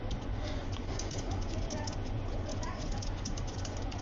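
Computer keyboard being typed on: a quick run of light key clicks, thickest from about a second in, over a low steady hum.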